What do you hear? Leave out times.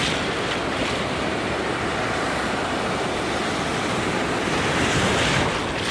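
Ocean surf breaking and washing through the shallows, with wind buffeting the microphone; the rush of water swells louder several times as waves come in.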